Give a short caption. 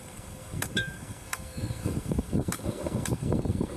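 A knife chopping into the husk of a green coconut.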